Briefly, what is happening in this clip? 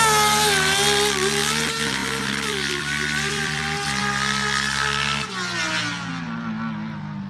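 Drag-racing ATV powered by a Kawasaki 636 Ninja inline-four engine, running hard at full throttle with brief dips in the note at gear changes.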